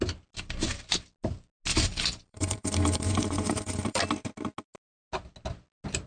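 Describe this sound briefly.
Locking pliers gripping and turning the rusted screw of a bayonet's locking-ring clamp: scattered metal-on-metal clicks and scrapes.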